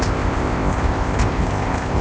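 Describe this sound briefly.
Steady traffic noise: cars driving slowly past close by, a low rumble of engines and tyres.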